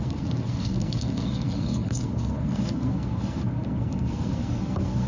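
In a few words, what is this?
knife cutting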